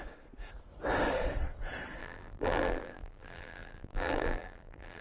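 A cyclist breathing hard with heavy, noisy exhalations about every one and a half seconds, out of breath from pedalling up a steep climb.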